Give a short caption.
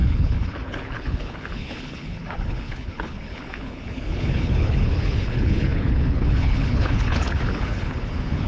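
Mountain bike rolling fast down a dirt singletrack, heard through a GoPro camera riding with the bike: a steady rumble of wind on the microphone and tyres on dirt, with sharp knocks and rattles from the bike over bumps.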